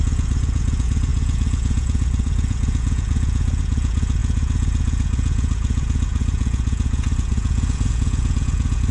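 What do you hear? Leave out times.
Harley-Davidson Sportster Iron 883's air-cooled V-twin engine idling steadily, with no revving.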